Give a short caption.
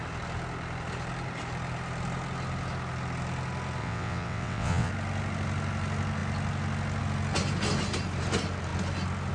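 Swaraj 978 FE tractor's diesel engine running steadily while it pulls a rotavator through soil.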